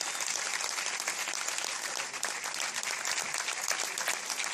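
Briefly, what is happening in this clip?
Audience applauding: a dense, steady patter of many hands clapping, with no let-up.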